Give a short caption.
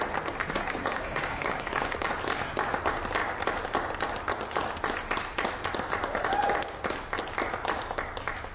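Small audience applauding, with a couple of short voice calls rising and falling over the clapping.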